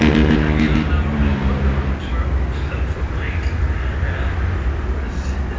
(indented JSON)
{
  "title": "Jacksons Ln, Scarborough, UK - gold cup 2022 ... twins practice ...",
  "date": "2022-09-16 10:59:00",
  "description": "the steve henshaw gold cup 2022 ... twins practice ... dpa 4060s clipped to bag to zoom h5 ...",
  "latitude": "54.27",
  "longitude": "-0.41",
  "altitude": "144",
  "timezone": "Europe/London"
}